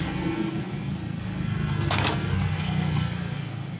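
Low, steady engine rumble of a motor vehicle in the background, dying away near the end, with one brief scrape or click about two seconds in.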